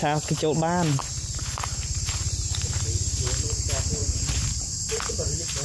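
Insects buzzing steadily and high-pitched in woodland, with a few footsteps on a dirt path and a low, fast buzz underneath.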